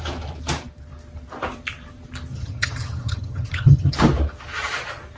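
A child eating French fries: soft, scattered chewing clicks and smacks, with a low thump about three and a half seconds in.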